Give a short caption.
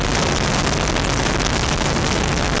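A multirotor camera drone's motors and propellers whirring steadily and very loudly, heard through the drone's own camera microphone.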